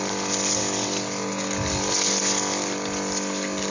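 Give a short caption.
Small engine of a motorized knapsack sprayer running at a steady speed.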